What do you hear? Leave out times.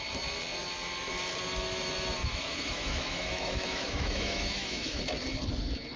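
Model aircraft motor and four-bladed propeller of a 16mm-scale propeller-driven model railcar running at speed, its pitch sliding up and down as the car moves along the track.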